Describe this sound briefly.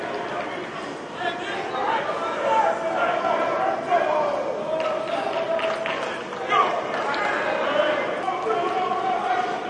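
Indistinct shouting of coaches and players running a football workout drill in a large indoor practice hall, voices calling over one another, with a few sharp hits or claps among them.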